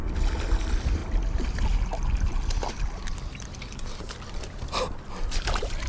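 A hooked smallmouth bass splashing in shallow water at the bank as it is landed, with a couple of sharper splashes about four and a half seconds in. A steady low rumble of wind on the microphone runs underneath.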